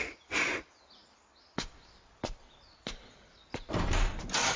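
A series of about nine short knocks and brief rustles at irregular intervals, the loudest two about four seconds in, with faint bird chirps behind them.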